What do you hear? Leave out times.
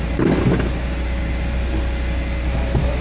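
2014 Hyundai Santa Fe's 2.4-litre four-cylinder idling, heard from inside the cabin as a steady low hum, while the gear selector is moved through park, reverse and neutral.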